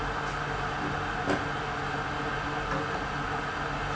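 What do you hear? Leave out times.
Steady kitchen hum and hiss from machinery such as a ventilation fan and the lit gas burner.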